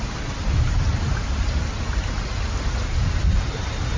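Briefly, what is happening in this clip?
Steady rain falling, with low rumbles of thunder that swell and fade a few times.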